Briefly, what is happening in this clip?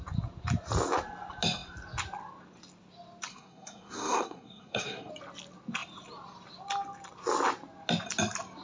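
A person eating instant noodles: slurping and chewing mouthfuls, with a fork and spoon clinking and scraping against a ceramic bowl now and then in short, irregular sounds.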